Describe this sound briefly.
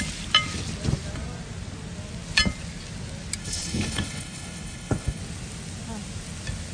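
Kitchen-utensil clatter as a wire frying basket of hot fried fish is set on a plate.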